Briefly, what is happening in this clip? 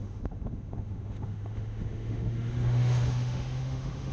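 A motorcycle overtaking.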